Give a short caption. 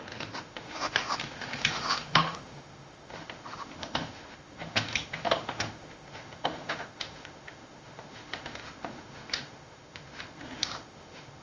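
Irregular small clicks, taps and scrapes of hands pushing wire ends into the screw terminals of a plastic switch-and-socket board and tightening the terminal screws with a screwdriver.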